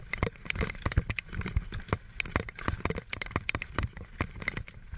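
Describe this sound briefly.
Mountain bike clattering over loose rock on a descent: a dense, irregular stream of knocks and rattles from the tyres, fork and chain hitting stones, over a constant low rumble of wind and rolling noise on the camera's microphone.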